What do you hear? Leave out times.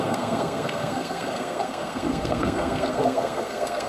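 Scuba regulator breathing heard underwater.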